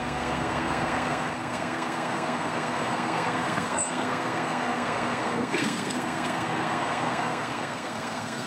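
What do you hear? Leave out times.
Claas Lexion 670 TT combine harvester running as it cuts and threshes wheat.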